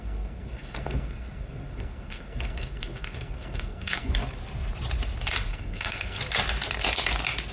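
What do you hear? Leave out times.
Handmade grid-paper sheets and stickers handled by hand: a few light paper taps and rustles.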